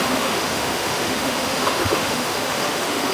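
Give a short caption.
Shallow rocky stream running steadily.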